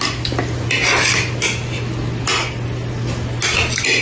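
Metal cutlery clinking and scraping on a ceramic plate while eating rice, a scatter of light clicks with a few short scrapes.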